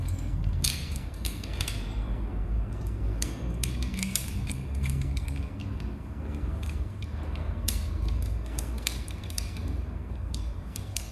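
Metal rope-access hardware clicking and clinking in irregular clusters as a backup device is fitted onto the rope and carabiners are handled, over a steady low hum.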